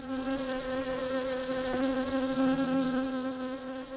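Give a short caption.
Bee buzzing.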